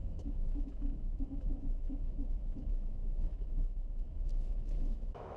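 Steady low rumble of a vehicle's engine and tyres heard from inside the cabin while driving slowly along a paved road; the rumble falls away near the end.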